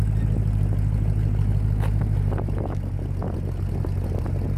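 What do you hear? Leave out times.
1964 Lincoln Continental's 430 cubic-inch V8 idling, a steady low exhaust rumble.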